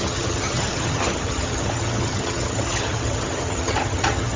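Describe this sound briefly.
Oil sizzling steadily under a paneer-stuffed paratha frying in a nonstick pan, with a few light clicks of a steel ladle spreading oil over it.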